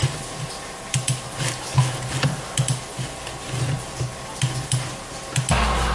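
Light plastic button clicks at uneven intervals, from pressing keys and buttons while working out a button sequence. A steady low hum comes in near the end.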